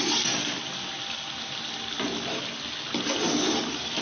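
Chicken in a watery tomato gravy sizzling and sloshing in a karahi while being stirred with a spatula, in several short bursts of stirring.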